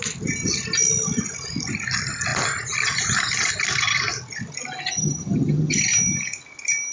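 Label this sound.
bicycle bell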